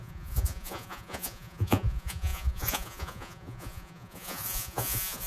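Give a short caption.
Hands rubbing and smoothing paper on a junk-journal page.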